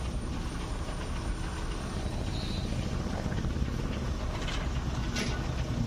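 Steady low rumble of a vehicle engine idling, with street noise around it and a couple of faint clicks about four and a half seconds in.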